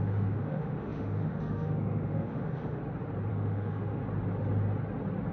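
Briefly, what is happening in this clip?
Steady low hum with a soft, even background hiss: room tone.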